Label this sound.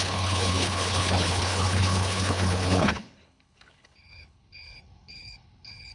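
lawn mower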